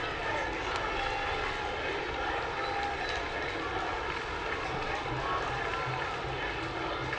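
Steady noise of a stadium crowd, many voices blending into one continuous din during the wait between penalty kicks.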